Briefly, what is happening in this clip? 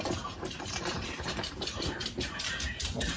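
Hands rummaging inside a Louis Vuitton Mini Lin Speedy canvas handbag, with soft irregular rustles and small clicks as items such as spare keys are settled inside.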